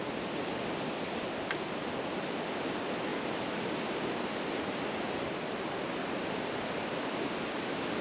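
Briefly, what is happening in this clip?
Steady rushing of surf breaking along the shore, mixed with wind on the microphone.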